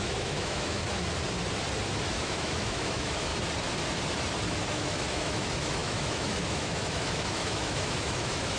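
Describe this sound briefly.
Bou Sra waterfall pouring, its river running high and muddy.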